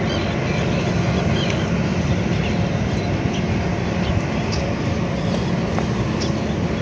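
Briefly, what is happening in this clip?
Steady low outdoor rumble with a faint continuous hum, and short bird chirps scattered throughout.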